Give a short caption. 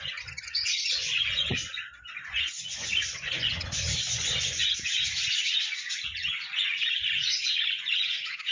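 A flock of budgerigars chattering without pause: a dense mix of warbles, short chirps and the odd squawk.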